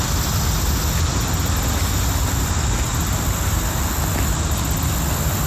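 Steady outdoor background noise with a low rumble underneath and no distinct event.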